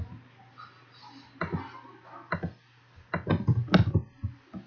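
Computer keyboard typing: scattered keystrokes with a quicker run of them a little over three seconds in, over a faint low steady hum.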